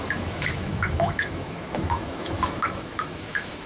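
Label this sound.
water drip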